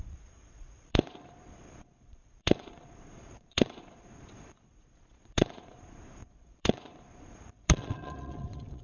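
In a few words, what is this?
gunshot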